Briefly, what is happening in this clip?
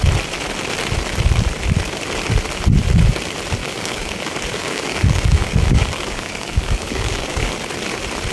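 Steady rain falling, an even hiss, broken by a few short low thuds.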